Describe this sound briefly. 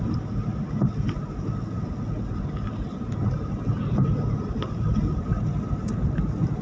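Steady car-cabin road and engine noise on a wet road.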